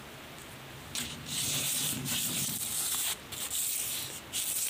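Close, irregular rustling and rubbing starting about a second in, opened by a sharp click and loudest around two seconds in, stopping just before the end.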